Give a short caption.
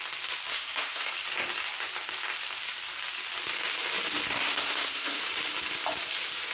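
Hot oil in a nonstick frying pan sizzles and crackles, growing busier.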